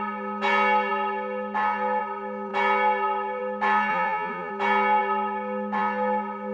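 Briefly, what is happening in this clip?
A large church bell from a seven-bell peal, swinging and ringing steadily.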